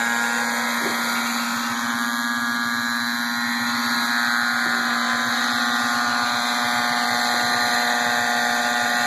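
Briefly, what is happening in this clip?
Nitro RC helicopter in a scale MD 530 body in flight: its small glow engine and rotors run at one steady pitch, swelling and easing slightly in loudness as it moves about.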